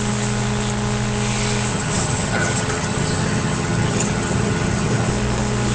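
Steady low hum over an even hiss, the background noise of a quiet small room, with a faint tick or two midway.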